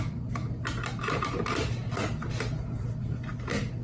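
A brass lens being fitted into the lens board of a Graflex large-format camera: a run of irregular small clicks, taps and metal scrapes as it is handled into place.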